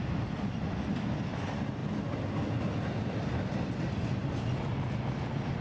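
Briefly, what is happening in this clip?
Double-stack intermodal freight train's container well cars rolling past at steady speed: a continuous rumble of steel wheels on rail with clickety-clack over the rail joints.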